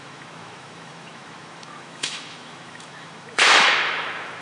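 A firework going off with a sudden loud crack about three and a half seconds in, its hiss fading away over about a second. A few faint pops come before it, and a short snap comes right at the end.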